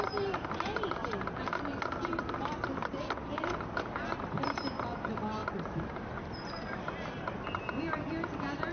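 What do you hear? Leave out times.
Footsteps of someone walking on a paved path, with indistinct distant voices throughout.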